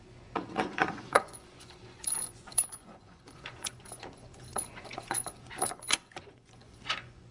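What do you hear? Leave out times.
Metal bolts and nuts clinking and tapping against the plastic pump housing as they are put in and hand-threaded a couple of turns.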